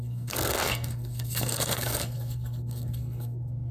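A deck of tarot cards being shuffled by hand in two bursts: a short, loud one about half a second in, and a softer, longer one about a second later.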